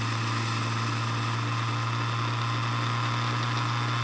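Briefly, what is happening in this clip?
Motor vehicle's engine running steadily while driving along, a constant low drone with road noise.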